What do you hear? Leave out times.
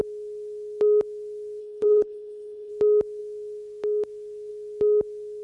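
Broadcast tape countdown leader.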